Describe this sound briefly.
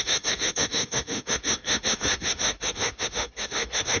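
Crumpled aluminum foil, dipped in water, rubbed briskly back and forth on a rusty metal car-mirror arm to polish off rust.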